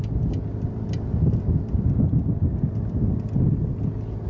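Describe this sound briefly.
Toyota Land Cruiser FZJ80 driving over a rough dirt track, heard from on board: loud engine, road and wind rumble with frequent knocks and rattles.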